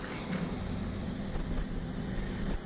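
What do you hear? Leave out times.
Wind buffeting the microphone over the wash of the sea against a ship's hull, with a steady low machinery hum from the ship underneath.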